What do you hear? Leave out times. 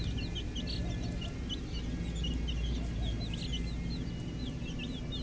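Domestic chicks peeping.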